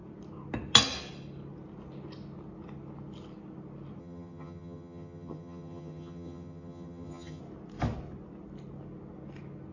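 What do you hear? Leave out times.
Close-up eating sounds: soft chewing of noodles.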